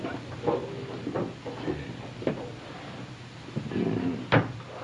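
Scattered wooden knocks and clicks of someone handling wooden furniture, with a sharp wooden knock about four and a half seconds in, like a drawer or cupboard being worked.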